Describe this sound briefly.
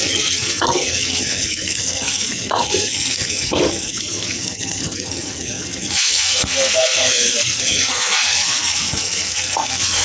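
Food frying in hot oil in a wok, a steady sizzle.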